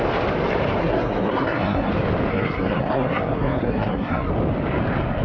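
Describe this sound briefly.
Red Arrows' BAE Hawk T1 jets flying past in formation, a loud, steady rush of jet noise with no clear pitch.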